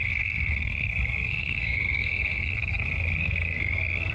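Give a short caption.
Frogs calling.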